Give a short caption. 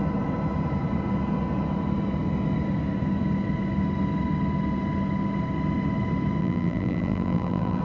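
Steady aircraft engine drone: a constant low hum with a high whine held at one unchanging pitch.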